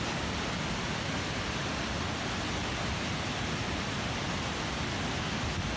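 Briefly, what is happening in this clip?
Water pouring over a curved concrete dam spillway: a steady, even rush of falling water.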